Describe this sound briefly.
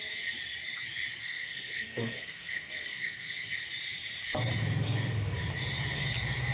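Steady, high-pitched chirring of insects such as crickets.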